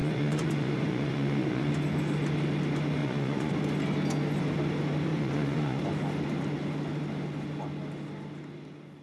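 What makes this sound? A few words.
airliner cabin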